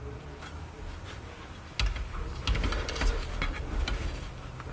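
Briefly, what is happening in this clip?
Wooden rigid heddle loom being worked during plain weave: a quiet stretch.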